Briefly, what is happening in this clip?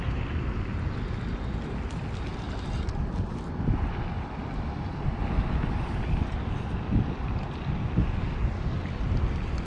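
Low, uneven rumble of wind buffeting the microphone, with a few faint clicks from handling the fish and tackle.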